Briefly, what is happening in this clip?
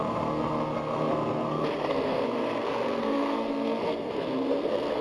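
Petrol engine of an agria 7500 wood chipper running steadily at working speed. Its note dips and recovers a few times, as the engine takes load while chipping.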